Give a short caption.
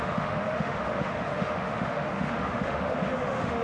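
Football stadium crowd chanting and singing in unison, a steady mass of voices.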